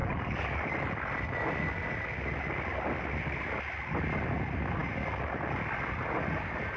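Loud, dense noise from the installation's soundtrack, heaviest in the low end, with a thin steady high tone over it.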